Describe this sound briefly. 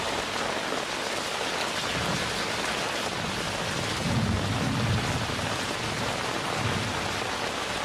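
Heavy rain pouring steadily.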